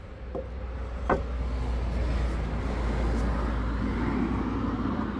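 A road vehicle passing by: a rushing sound that swells and then fades, over a low rumble. A single sharp click about a second in.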